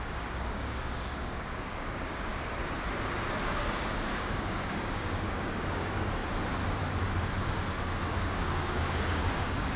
Qianjia Rd., East Dist., Hsinchu City - Under the elevated fast road
Under the elevated fast road, Traffic sound, Binaural recordings, Sony PCM D100+ Soundman OKM II
12 September, 11:40